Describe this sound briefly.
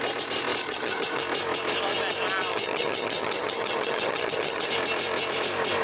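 Honda CR500 single-cylinder two-stroke dirt bike engine being kick-started after sitting unused for a long time.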